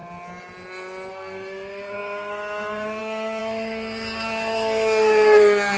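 Radio-controlled Ultimate biplane's motor and propeller droning in flight, rising in pitch and getting louder as it comes in close overhead, loudest near the end, then the pitch drops as it passes.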